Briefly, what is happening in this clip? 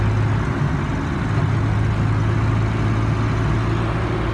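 Road and engine noise inside a moving car's cabin at highway speed: a steady rush of tyre and wind noise with a low engine hum that comes and goes.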